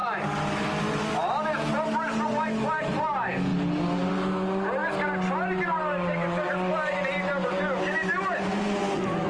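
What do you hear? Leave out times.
Several sport compact race cars racing on a dirt oval, their engines running hard. The engine pitch rises and falls over and over as the drivers get on and off the throttle through the turns.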